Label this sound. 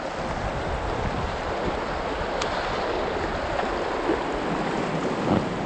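river rapids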